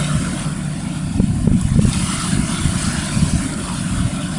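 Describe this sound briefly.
Wind buffeting the microphone: an irregular, gusty low rumble that swells and drops every moment.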